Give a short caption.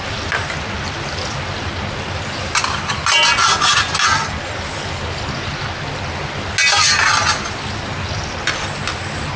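A metal ladle clinks against a metal bowl and a steel frying pan as tomato halves are lifted into the oil: scattered sharp clinks, some in quick runs and some ringing briefly. Under them, faint steady sizzling of kebab patties frying in oil over embers.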